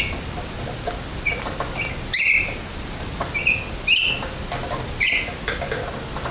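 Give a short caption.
Waterslager (malinois) canaries chirping in their cages.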